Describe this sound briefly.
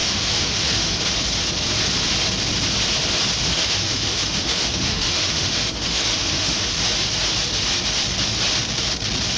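Torrential rain beating on a car's windscreen and roof, heard from inside the car: a loud, steady hiss.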